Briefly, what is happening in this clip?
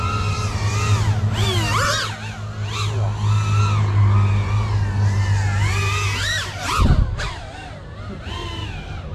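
GEPRC CineLog35 cinewhoop drone in flight: its brushless motors and propellers whine, the pitch rising and falling all the time with the throttle and sweeping up sharply on punches.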